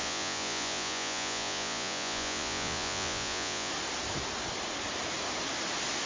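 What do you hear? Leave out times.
Wind: a steady, even hiss with a few soft low gusts buffeting the microphone.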